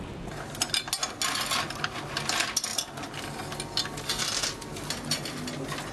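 Loose sweets clattering and rattling as they are scooped out of plastic pick-and-mix bins and into bags: an irregular run of quick clicks and rattles, starting about half a second in.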